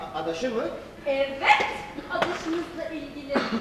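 Speech only: actors' dialogue on stage.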